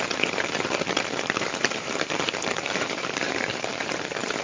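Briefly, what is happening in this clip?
Heavy rain pouring steadily onto wet pavement: a dense, even hiss full of fine drop patter.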